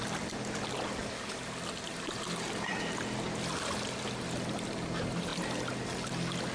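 A boat's motor running with a steady low hum, while water splashes and sloshes as a hooked fish is scooped up in a landing net at the side of the boat, with a few short knocks and splashes about a second, two seconds and three seconds in.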